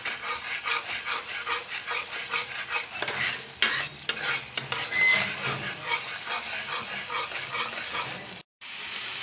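Spatula stirring and scraping a tomato-purée and ginger-garlic masala as it sizzles in a kadai, frying until its raw smell is gone. Near the end the sound breaks off for an instant, then resumes as a steadier sizzle.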